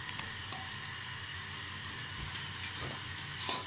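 Sauce simmering in a pan on the stove with a steady hiss, a few faint clicks, and one short sharp noise near the end as the cooked spaghetti goes in.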